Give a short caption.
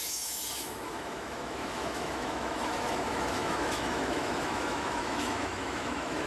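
CSX intermodal freight train approaching and passing.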